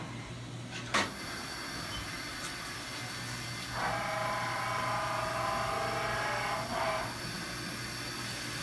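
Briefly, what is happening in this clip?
1998 Haas HS-1RP CNC horizontal mill running through a tool change over a steady electrical hum.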